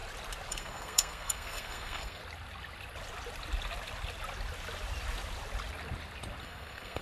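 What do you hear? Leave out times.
A small stream trickling steadily.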